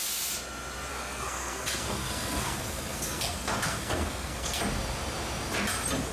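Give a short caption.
CNC machining centre at work on a cylinder-head skim pass.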